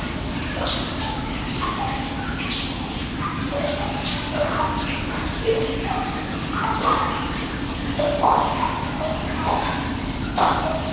Aumetz, France - The pit François
This is a 180 meters deep pit. Here is the sound of the water above the pit. The wind is very powerfull and it's audible.